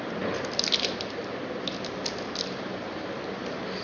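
A few faint, short clicks and crackles over low room hiss, scattered from about half a second in to near three seconds.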